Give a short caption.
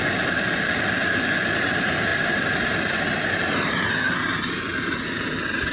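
Soldering torch flame burning with a steady roar while copper pipe joints are soldered.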